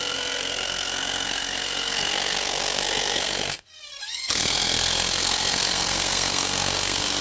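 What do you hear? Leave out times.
Cordless DeWalt impact driver hammering a long structural screw into the wooden deck frame. It runs steadily in two long stretches.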